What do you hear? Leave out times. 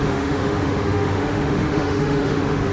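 Small boat motor running at a steady speed.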